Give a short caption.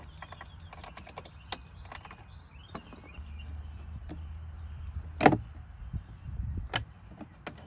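Plastic glove-box retaining clips being pried loose with a screwdriver and the glove box handled: scattered sharp clicks and knocks.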